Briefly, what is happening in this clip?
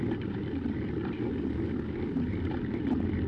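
A bicycle rolling along a snowy road, heard through a camera mounted low on the bike: a steady, loud, deep rushing noise of wind on the microphone and tyres on snow.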